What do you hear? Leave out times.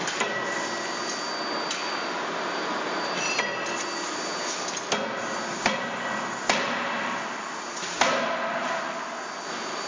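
CNC hydraulic die forging hammer striking a red-hot steel billet in a connecting-rod die.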